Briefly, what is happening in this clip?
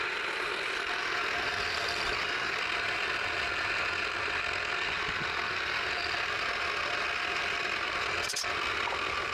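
Milling machine running a 3/16-inch end mill at about 1120 RPM, cutting a radius while a stepper motor turns the rotary table under it: a steady machine noise, with a few sharp clicks.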